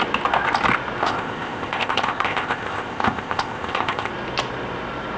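Computer keyboard being typed on: quick irregular key clicks for about five seconds, then stopping.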